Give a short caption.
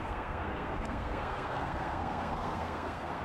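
Hawker Hunter jet flying past, its turbojet engine making a steady rushing noise with a low rumble.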